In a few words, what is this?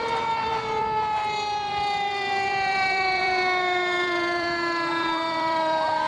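fire engine siren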